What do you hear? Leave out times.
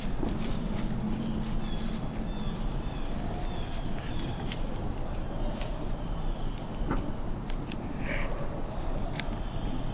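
Steady, high-pitched chorus of crickets and other insects in the evening woods, one unbroken shrill drone.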